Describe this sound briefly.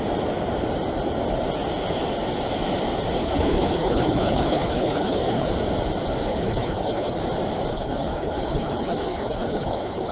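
Ocean surf breaking and washing against a rock ledge: a steady rush of water that swells louder now and then, with wind on the microphone.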